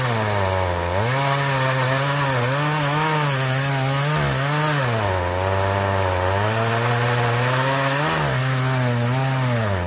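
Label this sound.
chainsaw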